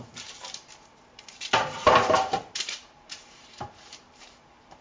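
A metal baking sheet clattering and knocking on a wooden counter, loudest about two seconds in, as rolled pie dough is unrolled onto it from a wooden rolling pin. A few lighter knocks come before and after.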